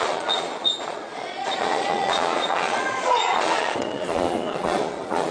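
Repeated thuds of pro wrestlers striking each other and hitting the ring, with voices shouting over them.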